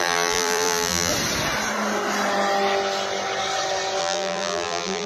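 Loud engine noise with several steady tones over a dense roar, one pitch falling about a second in as a vehicle passes. The sound drops out completely for a moment near the end.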